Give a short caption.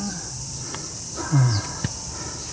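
Cicadas droning steadily in the summer foliage, a high, even hiss, with a man's few short low mumbles and sighs over it.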